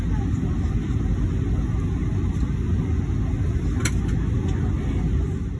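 Steady low rumble of airliner cabin noise, heard from inside the cabin, with a single sharp click about three and a half seconds in.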